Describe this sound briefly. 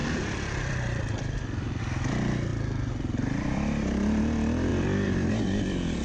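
KTM enduro dirt bike engine running under throttle as the bike is ridden through snow, its pitch rising and falling with the throttle.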